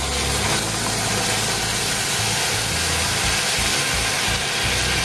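Milk poured into semolina roasted in ghee, hissing and bubbling steadily in the hot pan as a wooden spatula stirs it.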